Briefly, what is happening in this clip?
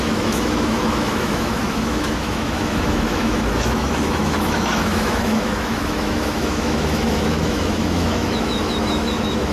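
Road traffic passing close by on a city street.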